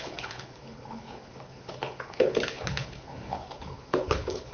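Light scattered taps and knocks of hands working a cored bell pepper over a plastic bowl, knocking the seeds out. They come in small clusters after a quiet first couple of seconds.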